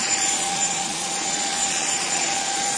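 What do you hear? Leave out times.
Shark cordless stick vacuum running steadily as its motorised floor head is pushed back and forth over a low-pile rug: an even suction noise with a constant high whine.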